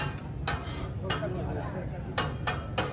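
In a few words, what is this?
spatula on griddle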